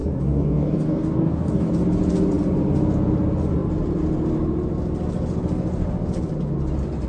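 Cummins ISL inline-six diesel of a New Flyer D40LFR transit bus running as the bus drives, heard from inside the cabin with road rumble. The engine note picks up about half a second in, holds, then eases off near the end.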